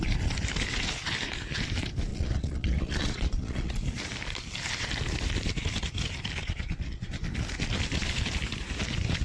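Disposable-gloved hands rubbing, rustling and crinkling fast and close against a microphone: a continuous dense friction noise full of small crackles and soft low thumps.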